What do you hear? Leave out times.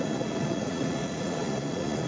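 Turbine helicopter heard from inside its cabin: a steady engine whine of several high tones over a dense rotor and engine rumble, holding constant.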